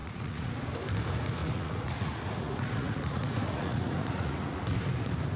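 Many basketballs bouncing on a gym floor, a steady din of dribbling with scattered sharp knocks, fading in at the start.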